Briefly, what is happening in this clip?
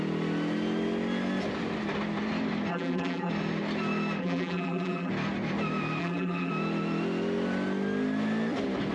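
Race car engine heard from inside the cabin, pulling hard under full throttle: its pitch climbs and drops back several times as it shifts up through the gears.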